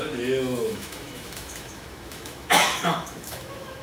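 A person's short voiced moan, then a sharp breathy outburst, the loudest sound, a little under three seconds in. These are reactions to being pressed on during acupressure.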